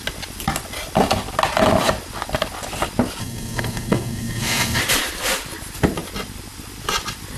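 A laminate plank being handled and fitted against a window frame by hand: scattered light knocks, with scraping and rubbing twice.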